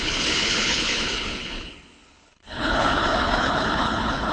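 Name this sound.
breathing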